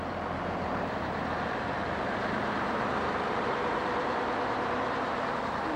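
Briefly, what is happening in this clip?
Heavy vintage recovery truck's engine running loudly as the lorry drives slowly past close by, swelling as it comes nearest.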